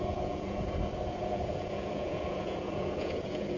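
FAAC tubular motor inside a roller shutter running with a steady hum as it winds the aluminium slats down to close the shutter, while its bottom limit is being set.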